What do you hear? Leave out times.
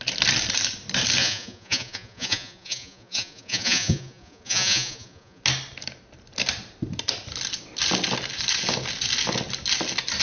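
Crank handle of a red tabletop gumball machine filled with jelly beans being turned.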